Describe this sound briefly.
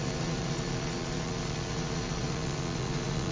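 Steady electrical hum over a constant hiss.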